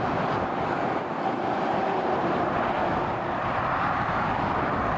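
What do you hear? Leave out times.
Steady motorway traffic: lorries and cars passing, a continuous rush of tyre and engine noise that swells and eases as each vehicle goes by.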